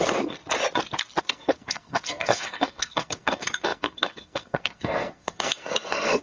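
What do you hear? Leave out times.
Close-miked eating: wet slurping and chewing of spicy sour soup with pickled cabbage and noodles, with small clinks of wooden chopsticks against a ceramic bowl.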